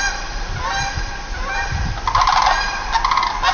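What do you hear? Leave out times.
A flock of Canada geese honking.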